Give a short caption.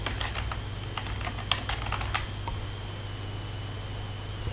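Computer keyboard typing.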